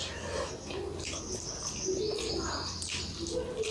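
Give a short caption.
Mouth sounds of someone eating rice and curry by hand: wet chewing and a few short smacks, with bird calls in the background.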